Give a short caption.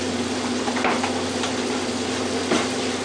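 Jumbo shrimp deep-frying in an electric countertop deep fryer, the oil bubbling and sizzling steadily over a low steady hum.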